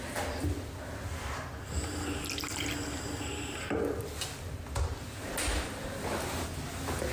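Push-button sink taps being pressed and water running briefly into the basin, followed by a few sharp clicks about three and a half to five and a half seconds in.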